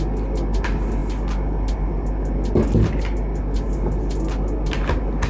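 Light handling noise as a Cat6 network cable and a plastic blister pack are picked up: scattered small clicks and rustles over a steady low hum, with a couple of dull bumps about two and a half seconds in.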